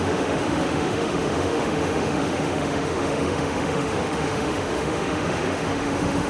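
High-speed twin-knife paper sheeter running: a loud, steady, even mechanical whir.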